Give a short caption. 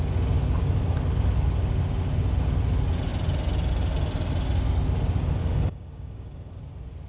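Steady idling engine noise, a low rumble with a constant hum.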